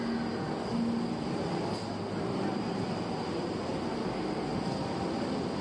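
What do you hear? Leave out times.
Go-kart engines running as karts pull out and move around the track, with short pitched engine tones coming and going.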